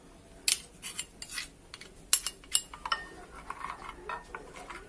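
Metal spoon stirring runny batter in a bowl, with light, irregular clinks as it knocks the bowl's side.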